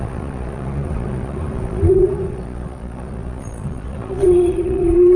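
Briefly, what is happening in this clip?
Steady low road and engine rumble of a car moving in heavy traffic behind trucks.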